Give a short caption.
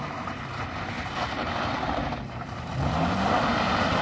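BMW Z3 2.8's straight-six engine revving hard again and again as the car drifts, its tyres squealing.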